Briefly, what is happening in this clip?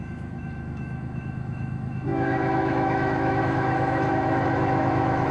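Diesel locomotive of a Central Maine & Quebec freight train sounding its multi-chime air horn on the approach to a grade crossing, over the low rumble of the train.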